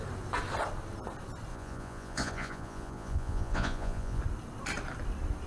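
A few scattered knocks and scuffs: footsteps on a concrete floor and the metal handle of a steel utility cart being taken hold of, with a low rumble in the second half.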